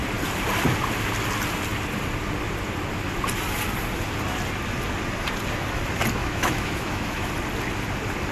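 Shallow floodwater sloshing and splashing around wading feet and a plastic sit-on-top kayak as it is moved in the water, with a few light knocks.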